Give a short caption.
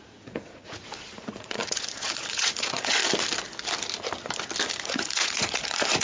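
Trading-card pack wrappers crinkling and tearing as packs are ripped open and the cards handled.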